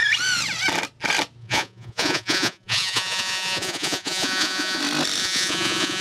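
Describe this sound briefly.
Cordless drill driving screws into pine 2x lumber: several short bursts of the motor whining up and down in pitch.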